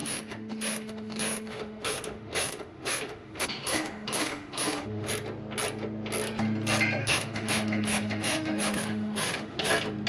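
Ratchet wrench with a 13 mm socket clicking in quick, repeated back-swings as the rock slider's mounting bolts are run in, about two to three clicks a second.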